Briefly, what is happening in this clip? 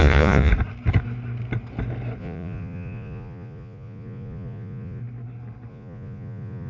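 Lionel toy trains running on the layout's track.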